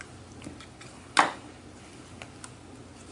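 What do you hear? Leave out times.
Gloved hands handling parts inside an opened MacBook Pro.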